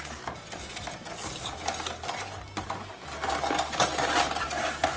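Cardboard model-kit box being opened by hand: the end flap folding back and the plastic sprues and paper inside rustling and clicking as they are slid out, with many small irregular crinkles and taps.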